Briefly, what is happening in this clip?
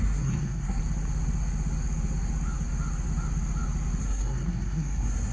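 Steady high-pitched drone of insects over a low, even rumble.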